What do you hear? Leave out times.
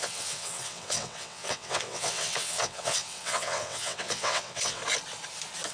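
Plastic center-console trim of a 2009 Pontiac G8 being pried loose with a plastic pry tool: many irregular sharp clicks, snaps and rattles as the trim clips and panel work free.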